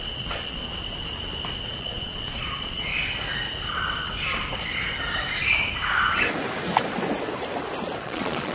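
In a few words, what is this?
ocean surf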